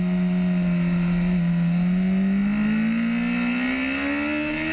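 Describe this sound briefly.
Superbike engine at full race pace heard onboard, with a steady rush of wind.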